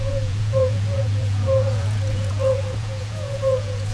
건봉사 Geonbongsa - Fire-bellied toads and Geonbongsa large bell
by chance...it may be that these vocalists are Asian fire-bellied toads
Goseong-gun, Gangwon-do, South Korea, 26 May 2018